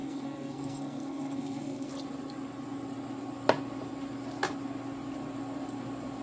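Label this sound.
pouring water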